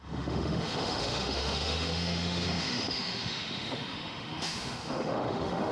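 Diesel engine of a heavy tractor truck hauling a boat trailer, running with a steady low note that eases off after about three seconds. A short, sharp hiss about four and a half seconds in.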